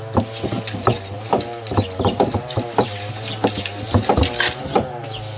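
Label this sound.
rolling pin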